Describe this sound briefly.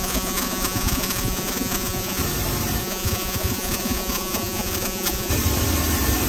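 Steady hum and hiss of car wash equipment running, a low rumble under a constant hiss.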